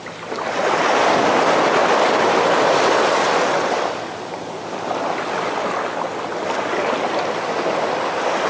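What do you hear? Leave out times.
Ocean surf.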